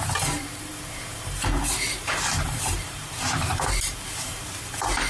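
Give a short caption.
A metal spoon scraping and clicking against a round metal baking tray in irregular strokes, spreading a thick custard layer over kunafa.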